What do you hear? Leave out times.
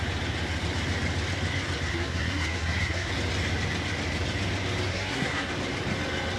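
Amtrak Northeast Regional passenger coaches rolling past at close range: steady wheel-on-rail rumble with a faint high wheel squeal at times.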